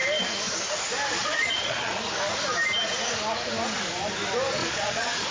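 Radio-controlled buggies running on a dirt track, with short high whines coming and going every second or so, over a steady background of many people talking in the hall.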